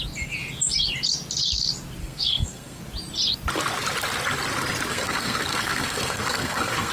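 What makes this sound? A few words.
birds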